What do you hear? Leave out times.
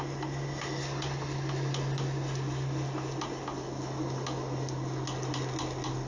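Mini mill's cross-slide table wound along its Y axis by its handwheel and leadscrew: faint, irregular small clicks and ticks from the moving slide, over a low steady hum.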